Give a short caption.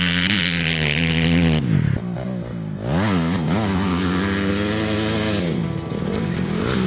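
Motocross bike engine revving hard as it is ridden, its pitch climbing and falling again and again with the throttle and gear changes, with a few sharp drops where the throttle is shut.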